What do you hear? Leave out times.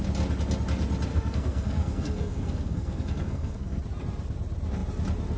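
A tractor's engine running steadily as it tows a loaded wooden trailer over a rutted dirt track, with the trailer knocking and rattling over the bumps.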